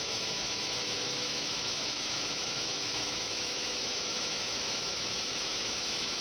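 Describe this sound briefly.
Steady, loud din of a PET bottle recycling line running, with its motors and washing and drying machinery going together and a few faint steady hums underneath.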